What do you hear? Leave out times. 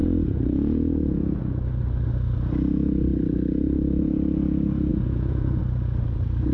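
KTM 500 enduro bike's single-cylinder four-stroke engine running while being ridden.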